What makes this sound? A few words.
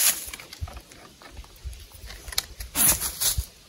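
handling noise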